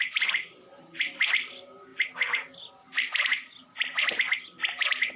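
Common quail calling: a short phrase of quick, sharp notes repeated about once a second, six times.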